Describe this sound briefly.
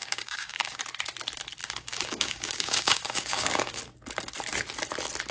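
Plastic wrapper of a 2020 Panini Prestige football card pack being torn open and crinkled by hand: a dense run of crackling.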